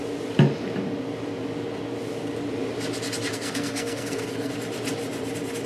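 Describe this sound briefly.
Magic eraser and soapy hands scrubbing the wet vinyl body of a G3 My Little Pony toy.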